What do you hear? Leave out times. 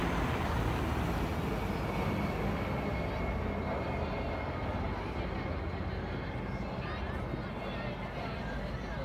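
Engines of military parade machinery passing: a steady, loud low drone that swells and fades.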